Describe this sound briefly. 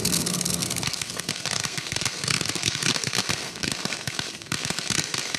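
Black Cat Fountain & Finale 200-gram firework fountain going off.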